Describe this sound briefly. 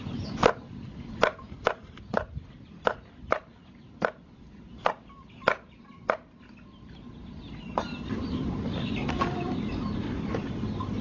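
Cleaver chopping eggplant on a round wooden chopping board.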